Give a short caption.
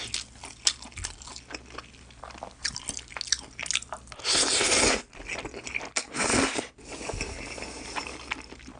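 Close-miked eating of creamy carbonara spicy ramen noodles: steady chewing and mouth sounds.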